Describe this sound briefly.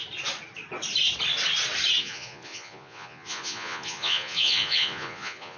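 Lutino Fischer's lovebirds chirping.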